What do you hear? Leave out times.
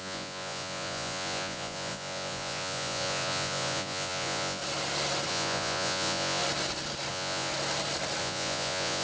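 Caterpillar D6C crawler dozer's diesel engine running hard under load while the blade pushes a mound of dirt.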